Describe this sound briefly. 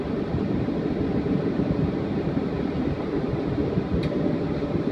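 Inside the cabin of a Boeing 737-400 taxiing after landing: the steady rumble of its CFM56 engines at taxi idle mixed with cabin air noise, with a few faint clicks.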